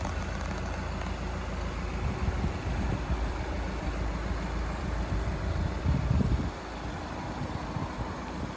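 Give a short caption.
Wind buffeting the microphone outdoors, a low rumble that surges in gusts.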